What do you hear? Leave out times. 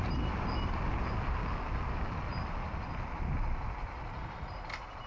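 Low, noisy rumble of a moving motorcycle, wind on the microphone and engine together, dying down steadily as the bike slows.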